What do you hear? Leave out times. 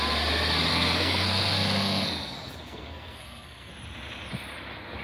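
Side-loading recycling garbage truck working a street of bins.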